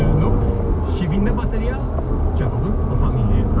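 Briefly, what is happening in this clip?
Steady low rumble of a car driving, heard from inside the cabin, with indistinct talking over it.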